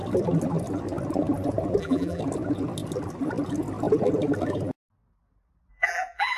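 A busy bubbling water sound lasting about five seconds, then a short silence, then a rooster starting to crow near the end.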